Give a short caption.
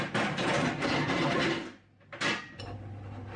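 A knife scraping and clicking against a metal muffin tin, in scattered sharp ticks, as muffins baked in an ungreased tin are worked loose from their cups; a steady low hum runs underneath.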